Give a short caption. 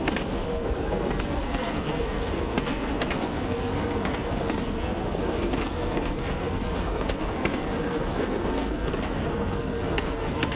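Long freight train of autorack cars rolling past close by: a steady rumble and clatter of wheels over the rail joints, with a steady wheel squeal that comes and goes.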